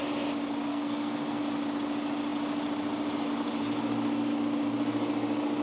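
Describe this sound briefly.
Work truck's engine and hydrostatic remote drive running under load as the truck is driven by radio remote, giving a steady whine over the engine sound.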